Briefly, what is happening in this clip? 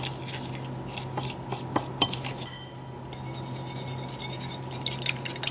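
Wooden fork scraping and clicking against a ceramic bowl while stirring a dry flour-and-spice mix.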